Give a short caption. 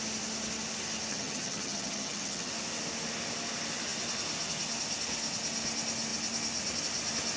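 Passenger coaches of a loco-hauled train rolling past close by.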